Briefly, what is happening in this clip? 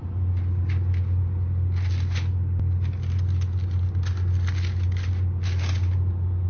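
Printed baking paper crinkling and scraping in short bursts as it is handled and food is laid on it, over a steady low machine hum.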